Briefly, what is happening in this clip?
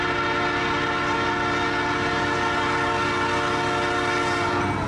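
Freight locomotive horn, sounded by the lead BNSF AC44CW, blowing the grade-crossing signal of two long blasts, a short and a long as the train approaches.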